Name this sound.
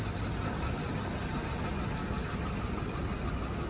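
diesel engine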